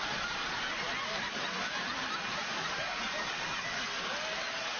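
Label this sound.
blower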